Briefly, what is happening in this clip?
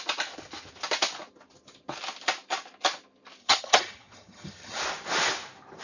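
Cardboard shipping box being opened: packing tape cut and torn and the flaps pulled apart. A run of irregular crackles, rips and scrapes.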